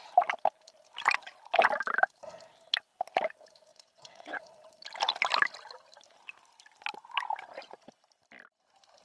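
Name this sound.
water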